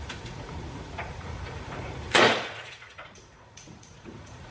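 Old plastic windshield washer nozzle on a Jeep Patriot hood snapping as it is broken off rather than unclipped: a few faint clicks of handling, then one sharp, loud crack about two and a half seconds in.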